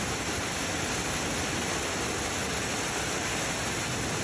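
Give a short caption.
Muddy flash-flood water rushing and churning past in a steady torrent.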